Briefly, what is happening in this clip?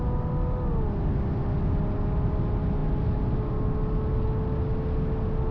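Ferrari GTC4Lusso's V12 through a Capristo aftermarket exhaust under way at road speed.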